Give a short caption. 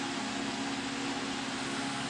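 A steady mechanical hum holding several fixed low pitches.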